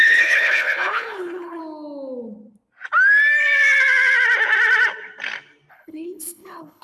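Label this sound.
duck, horse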